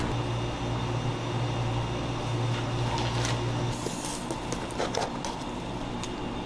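Steady background kitchen hum, then a few sharp clicks and taps about five seconds in as a small metal sieve is dipped and knocked against a plastic tub of powdered sugar.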